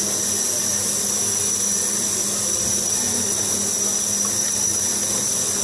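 Steady low hiss with a faint constant high-pitched whine and a low hum; no distinct pouring or sizzling is heard as oil goes into the cold pan.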